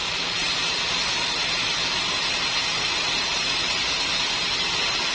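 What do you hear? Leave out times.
Band sawmill running steadily: a constant loud hiss from the machine and its moving blade, with a faint steady tone underneath.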